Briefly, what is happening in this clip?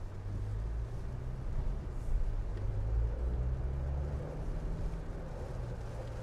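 Inside a car: engine and tyre noise on a wet road as the car pulls away.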